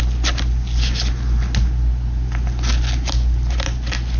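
Scattered light clicks and crisp rustles of a trading card being worked into a plastic penny sleeve by gloved fingers, over a steady low hum.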